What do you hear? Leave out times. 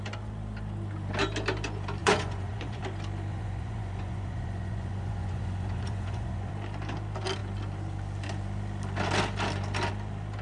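Takeuchi TB135 mini excavator's diesel engine running steadily while it works, with several short bursts of clanking and crackling from the bucket dropping and scooping brush and debris.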